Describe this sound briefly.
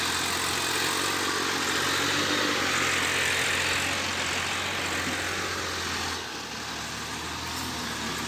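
Diesel farm tractor engine running under load while pulling a loaded trailer through mud.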